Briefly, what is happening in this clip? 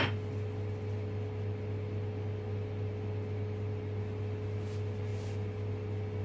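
Steady low electrical hum of a kitchen appliance.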